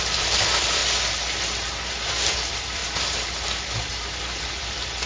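Hamburger buns toasting in melted butter on a grill, sizzling steadily.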